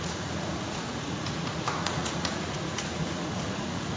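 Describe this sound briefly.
Hands patting and pressing a 60×60 floor tile down into fresh mortar: a scatter of short, sharp taps and clicks.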